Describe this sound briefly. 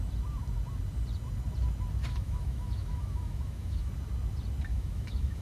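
Steady low rumble of wind on the microphone, with faint bird chirps and a few light clicks.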